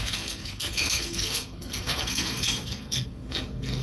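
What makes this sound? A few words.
rustling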